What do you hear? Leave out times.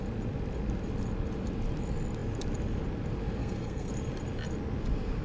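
Metal fishing pliers clicking and clinking against a hook while it is worked out of a fish's mouth.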